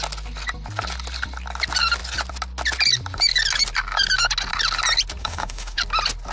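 Chef's knife pressed down through a baked sheet pan pancake onto the parchment-lined pan, giving a series of short high squeaks as the blade cuts, with faint ticks between them.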